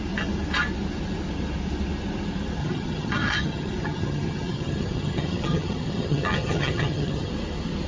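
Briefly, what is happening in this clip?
Steel 3-ton jack stands being handled: several short metallic clinks and clanks as one is lifted, its notched ratchet bar moved, and set back down, over a steady low hum.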